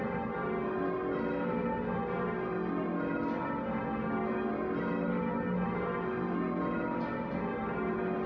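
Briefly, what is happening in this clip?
Church tower bells being change-rung by ringers pulling ropes, the bells striking one after another in continuous rows, each run stepping down in pitch from the highest bell to the lowest. Heard from the ringing chamber at the foot of the tower.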